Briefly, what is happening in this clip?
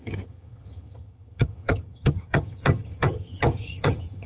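Claw hammer blows on a wooden post-and-rail fence, driving a fixing into the timber rail.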